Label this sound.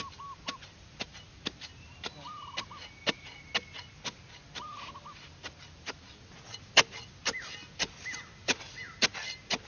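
hatchet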